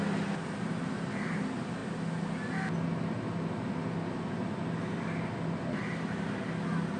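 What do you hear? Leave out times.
LG microwave oven running with a steady low hum while it heats a bowl of water and vinegar.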